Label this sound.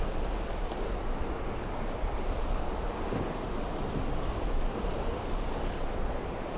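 waterfall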